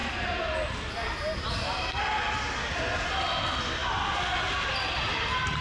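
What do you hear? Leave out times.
Indoor basketball game: a basketball bouncing on a hardwood gym floor, with a few short high squeaks, over steady overlapping chatter from spectators in the echoing hall.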